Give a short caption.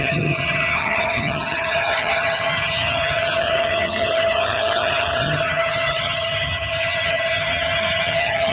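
Total 350 W handheld electric paint spray gun running steadily while spraying thinned paint, its motor giving a constant mid-pitched whine over a loud rushing hiss.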